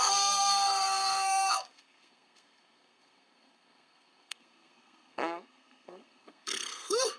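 A voice holding a long, loud wailing cry that cuts off suddenly about one and a half seconds in. After a quiet pause, a few short vocal noises with bending pitch, the loudest near the end.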